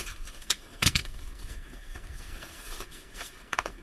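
A cardboard box and its packaging being handled and pulled open by hand: a few sharp crackles and clicks with soft rustling between them.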